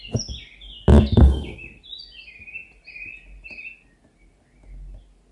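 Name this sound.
birds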